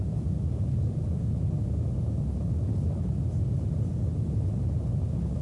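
Steady low rumble of a Delta IV rocket's main engine and two strap-on solid rocket motors firing during ascent, about half a minute after liftoff.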